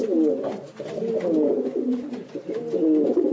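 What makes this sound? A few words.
pigeon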